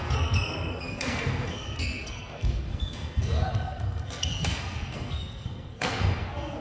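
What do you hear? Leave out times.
Badminton doubles play on a wooden indoor court: sharp racket strikes on the shuttlecock and thudding footsteps, with short high squeaks among them, in a large hall.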